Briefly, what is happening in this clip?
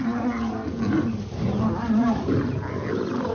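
A group of lions growling as they fight over a baboon carcass: a constant low rumble.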